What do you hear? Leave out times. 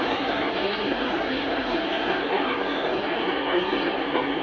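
Boeing 767-300ER freighter's jet engines during landing, with a faint whine as it touches down.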